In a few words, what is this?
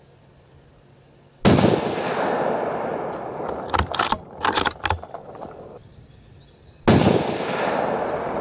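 rifle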